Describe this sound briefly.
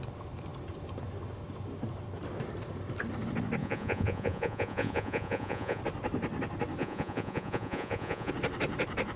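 Cairn Terrier mother panting rapidly and evenly.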